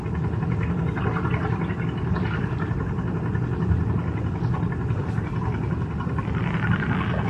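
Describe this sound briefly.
Sea waves washing on the shore.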